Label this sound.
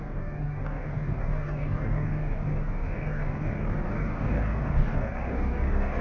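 hum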